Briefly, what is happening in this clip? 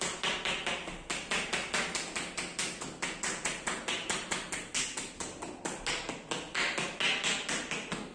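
Rapid hand tapping on a man's head during a head massage.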